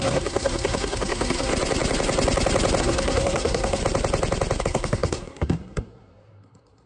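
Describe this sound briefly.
Machine-gun fire in long bursts.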